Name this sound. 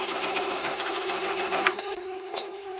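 hammer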